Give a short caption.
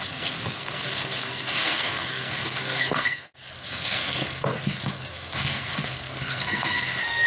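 Gloved hand mixing seasoned chicken drumsticks in a plastic basin.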